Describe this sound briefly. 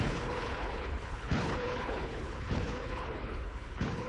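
German Nebelwerfer rocket launcher firing a salvo.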